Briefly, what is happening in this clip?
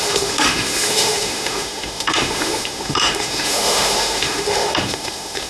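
Mutton pieces frying in a bubbling tomato-onion masala in a karahi, sizzling steadily while being stirred.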